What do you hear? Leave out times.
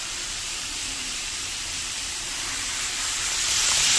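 KATO N-gauge 500 series Shinkansen model train running on its track.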